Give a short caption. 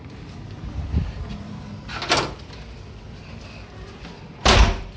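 Hotel room door being unlocked with a key card and pushed open: clicks and knocks of the lock and handle.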